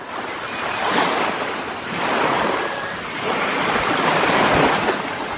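Surf washing onto a beach, swelling and ebbing every second or two, with some wind; it fades in from silence at the start.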